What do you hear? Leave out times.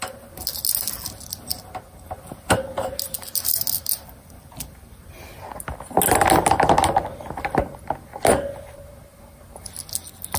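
A kitten playing with a feathered toy mouse on a cushion: scattered rustles, scrapes and clicks with bits of light metallic jingling.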